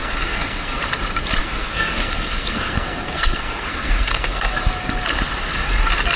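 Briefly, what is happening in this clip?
Rowing eight under way at race pace: oar blades splashing and water rushing past the hull, with sharp clacks of the oars in their oarlocks repeating through the strokes. Wind rumbles on the microphone.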